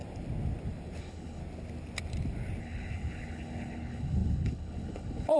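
Low, steady wind rumble on the microphone of a camera on a kayak, swelling for a moment near the end, with a single sharp click about one and a half seconds in.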